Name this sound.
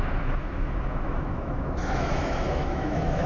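soundtrack drone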